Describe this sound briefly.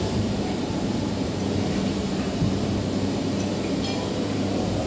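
Steady mechanical drone with a low hum, with a couple of faint clicks.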